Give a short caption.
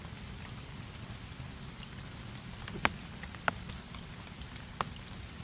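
Heavy rain falling steadily on a pond's surface, with a few sharp taps.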